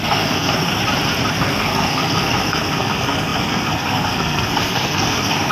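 Hind 999 combine harvester running close by while cutting paddy: a loud, steady drone of engine and threshing machinery, with a faint fast regular ticking in it.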